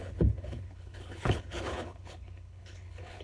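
Packaging being handled and rummaged through, rustling and scraping, with two sharp knocks about a second apart.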